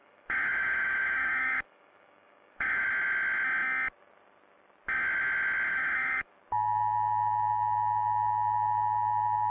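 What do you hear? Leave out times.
Emergency Alert System broadcast tones: three short, loud bursts of screechy SAME header data.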